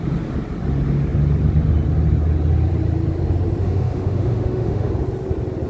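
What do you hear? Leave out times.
Street traffic: motor vehicles driving past with engines running.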